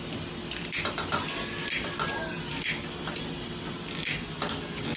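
Gas stove igniter clicking: five sharp snaps about a second apart, with fainter ticks between them, as a burner is tried that will not light.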